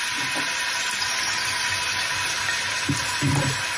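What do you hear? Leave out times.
Diced red onion sizzling steadily in hot olive oil in a stainless steel pot.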